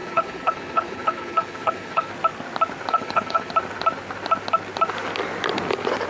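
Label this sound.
camera beep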